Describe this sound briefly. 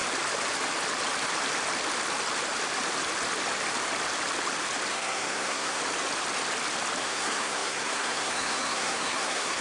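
Small mountain stream running over rocks and little cascades: a steady rush of water.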